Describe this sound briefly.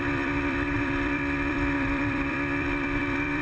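Kawasaki Ninja 650R's parallel-twin engine running hard at high revs under race load, with wind buffeting the bike-mounted microphone.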